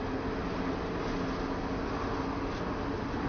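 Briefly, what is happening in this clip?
Steady engine drone and road noise heard from inside a truck cab cruising on a highway, the engine holding an even pitch.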